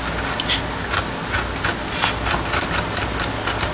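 Hobby knife blade cutting paper freehand on a wooden cutting board: faint scratchy ticks that become more frequent after about a second.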